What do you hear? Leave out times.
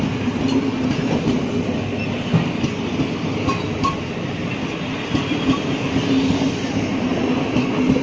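Diesel passenger train passing close by.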